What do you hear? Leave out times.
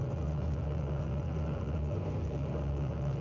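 City bus engine running and its road noise heard from inside the bus while it drives: a loud, steady low drone.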